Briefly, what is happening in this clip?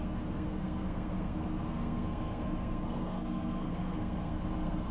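A 1962 Peterbilt's straight-piped Caterpillar diesel engine running steadily as the truck drives along, its exhaust note low and constant.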